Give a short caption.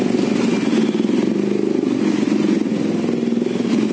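Railway level-crossing alarm sounding its slow two-note warning, alternating a higher and a lower tone, over a passing train and a crowd of idling motorcycles.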